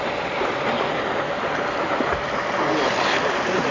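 Outdoor noise of wind on the microphone, with faint distant voices and a faint steady hum.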